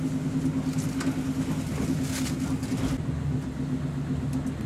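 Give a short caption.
Running noise of a passenger train heard from inside the carriage: a steady low hum with two steady tones and a few faint clicks.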